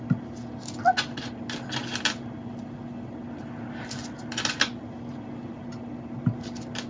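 Scattered light clicks and rustles from a gloved hand picking up small fire-glass stones and tapping them into wet epoxy on a wooden cutting board, over a faint steady hum.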